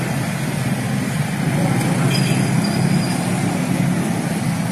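Road traffic dominated by a passing motorbike engine: a steady low hum that swells a little in the middle. A brief high-pitched tone sounds about halfway through.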